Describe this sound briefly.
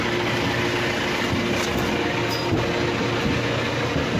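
A steady engine or machine hum with a constant low drone, and scattered clicks and knocks.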